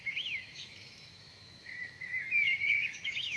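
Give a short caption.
Songbirds singing outdoors.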